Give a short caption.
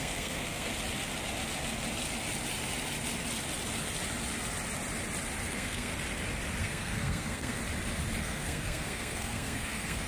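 Small fountain jets splashing steadily into a shallow pool.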